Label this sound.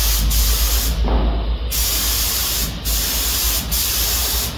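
spray gun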